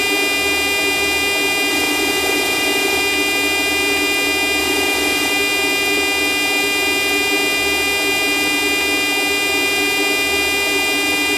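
Steady hum of the refuelling tanker aircraft's cabin, with several unchanging whining tones over an even background noise.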